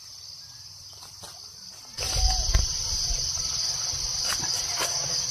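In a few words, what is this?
insects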